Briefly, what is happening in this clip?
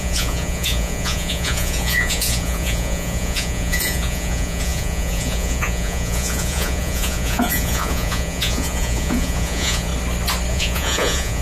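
Spoons and forks clinking and scraping on plates while people eat: scattered light clicks.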